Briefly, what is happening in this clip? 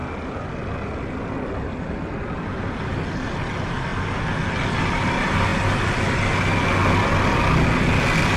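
A low mechanical rumble swells steadily louder over the stretch.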